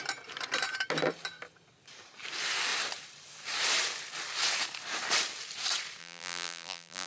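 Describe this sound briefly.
Crunching and rustling of firewood and dry leaves being handled.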